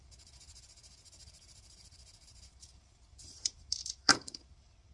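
A pair of small dice clicking together in a cupped hand, a quick run of clicks over about a second near the end, one sharp clack the loudest.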